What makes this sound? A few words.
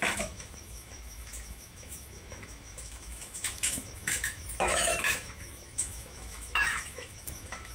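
ladle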